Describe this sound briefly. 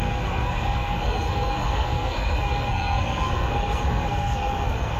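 Dubai Metro train running between stations, heard from inside the carriage.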